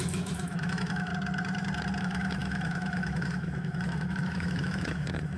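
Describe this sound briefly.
Yamaha TDM 850 parallel-twin engine running through a short straight-through exhaust tip with no silencer or resonator, loud and unmuffled.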